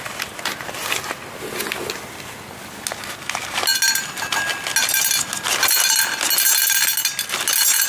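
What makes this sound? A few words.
crinkling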